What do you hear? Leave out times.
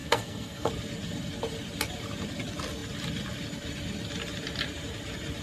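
A few light clinks of a metal spoon against the plate of steamed fish as it is tilted to drain off the fishy cooking liquid.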